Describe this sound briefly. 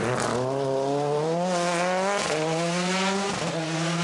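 Rally cars driven flat out, one after another, including a Mitsubishi Lancer. Each engine climbs in pitch through the gears and drops back on the shifts and lifts. The sound changes abruptly from one car to the next.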